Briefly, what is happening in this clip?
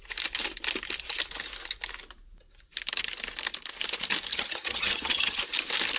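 Plastic sweet packet, a Haribo gummy bag, crinkling and crackling irregularly as it is handled close to the microphone, with a few brief pauses.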